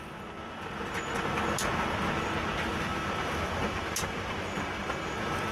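Steady rumble of high wind with a faint electrical hum, and two sharp clicks about two and a half seconds apart, the second louder, as the tripped 80-amp breaker is handled.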